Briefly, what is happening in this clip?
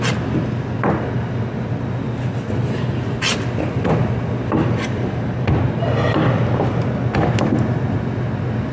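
Knife and strip-loin beef knocking against a plastic cutting board during trimming and cutting: irregular sharp knocks, some close together, over a steady low hum.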